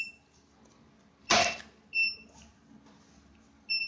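Short high beeps from an SHR/IPL hair removal machine, one about every two seconds, after treatment has been started. There is one loud, sharp snap about one and a half seconds in, and a low steady hum underneath.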